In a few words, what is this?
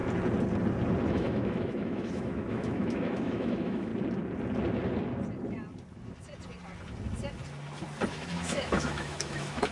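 wind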